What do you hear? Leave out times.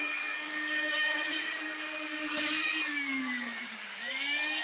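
Concrete needle vibrator's motor running with a steady whine.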